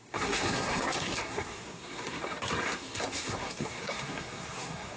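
Rustling and handling noise with scattered knocks and clicks, starting suddenly a moment in, as someone moves from the sleeper of a semi truck's cab into the driver's seat.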